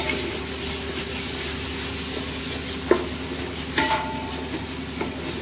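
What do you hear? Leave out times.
Ginger-garlic paste sizzling in hot oil in a metal rice-cooker pot, stirred with a wooden spoon that scrapes and clicks against the pot.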